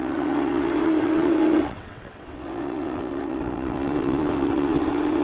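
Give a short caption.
Motorcycle engine heard from the rider's seat, pulling away.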